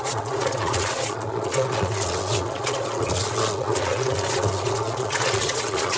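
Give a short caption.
Rinse water sloshing and churning inside a mortar mixer drum over a steady low hum.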